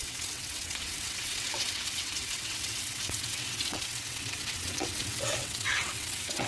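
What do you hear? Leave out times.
Pieces of rohu fish sizzling as they shallow-fry in oil in a flat pan, with scattered clicks and scrapes of a metal spatula as they are turned and lifted out.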